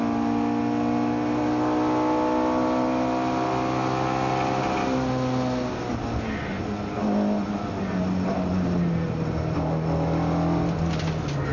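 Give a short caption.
Ford historic rally car's engine heard from inside the cockpit under hard driving.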